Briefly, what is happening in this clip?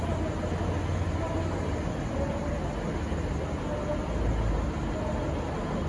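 V/Line VLocity diesel multiple unit sounding its horn.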